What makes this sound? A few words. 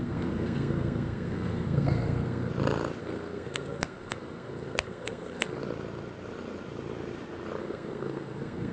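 cat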